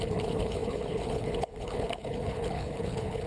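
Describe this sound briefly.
Wind rushing over the microphone of a camera riding on a road bike: a steady rumble with a constant hum, dipping briefly a few times.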